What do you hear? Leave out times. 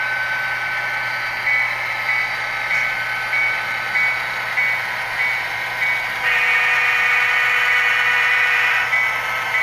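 Sound decoders in HO scale Norfolk Southern diesel locomotives playing diesel engine sound through their small speakers.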